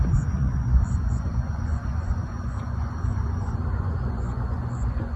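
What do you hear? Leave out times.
Insects chirping outdoors at dusk.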